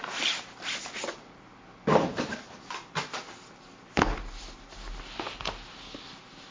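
A rolled cloth gaming mouse mat and its cardboard box being handled: scraping and rustling as the mat slides out of the box, then knocks as the roll is handled and unrolled. The sharpest knock comes about four seconds in, with a low rumble after it.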